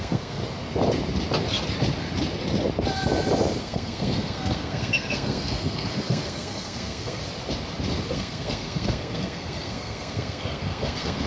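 First Great Western HST's coaches rolling past at the platform: a steady rumble with wheels clattering over rail joints, and a few brief faint wheel squeals.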